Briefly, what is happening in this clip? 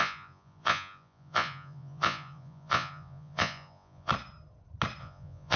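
Axe head pounding the top of an upright wooden pole to drive it into the ground.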